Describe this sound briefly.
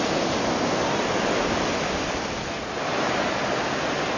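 Ocean surf breaking and washing in the shallows.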